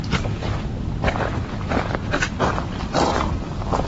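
A hiker's footsteps on a dirt trail, about two steps a second, over a low rumble.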